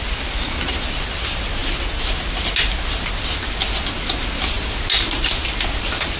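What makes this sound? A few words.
clicks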